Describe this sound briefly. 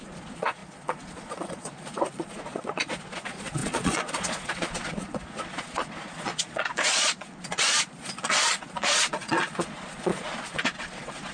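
Lumber and tools being handled on a wooden workbench: scattered knocks and clicks.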